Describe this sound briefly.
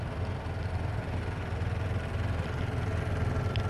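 A bus engine idling steadily, low-pitched.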